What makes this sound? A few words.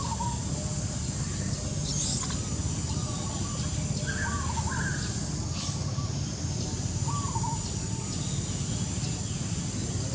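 vehicle engine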